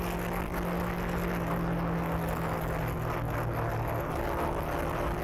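Motorcycle engine running at a steady cruise, with wind and road noise; its note drops a little about halfway through.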